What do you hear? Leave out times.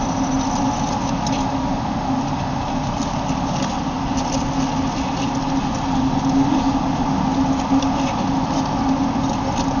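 Roborovski dwarf hamsters scurrying and scratching about in wood-shaving bedding: scattered small rustles and clicks over a steady low hum.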